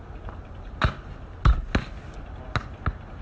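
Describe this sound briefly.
Football being kicked and juggled on paving.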